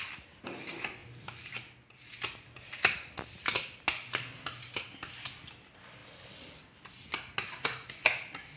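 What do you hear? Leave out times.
Plastic squeegee scraping over holographic rear-projection film on a wet panel, in many short, quick strokes that press the water out from under the film.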